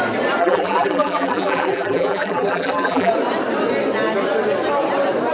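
Chatter of many people talking at once, overlapping voices with no single speaker standing out.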